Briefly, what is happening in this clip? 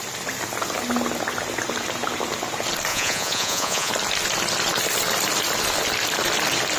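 Battered chicken breast going into hot vegetable oil and deep-frying in a pan.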